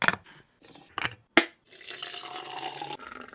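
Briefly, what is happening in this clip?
Kitchen handling sounds: sharp clicks and knocks of plastic lunchbox lids and containers being set down and closed.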